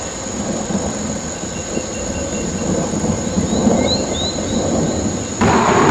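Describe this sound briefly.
Rainforest ambience: a steady high drone of insects over a low rumbling.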